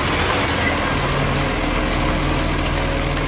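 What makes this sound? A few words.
garbage truck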